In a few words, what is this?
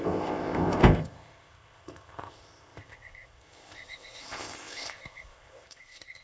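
van door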